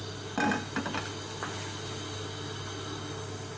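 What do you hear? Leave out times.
A hand pepper mill grinding.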